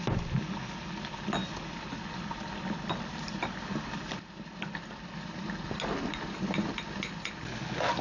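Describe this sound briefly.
Kitchen prep sounds: a spoon clinking and stirring in a small ceramic bowl.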